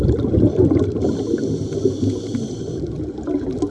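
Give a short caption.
Scuba diver breathing through a regulator underwater, heard through the camera housing.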